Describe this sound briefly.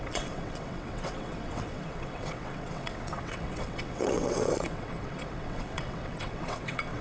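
Close-up eating sounds of a bowl of pho.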